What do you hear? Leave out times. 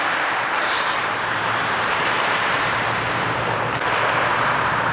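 Ice hockey skates carving and scraping the ice in a steady hiss, with occasional sharp clacks of sticks and puck, over a low steady hum.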